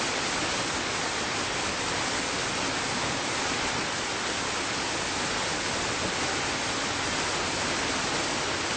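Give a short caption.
Shallow rocky creek rushing over stones close to the microphone: a loud, steady rush of water.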